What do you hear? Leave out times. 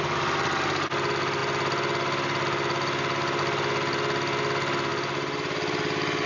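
Small gasoline engine on a round-bale feeder cart running steadily at a constant speed.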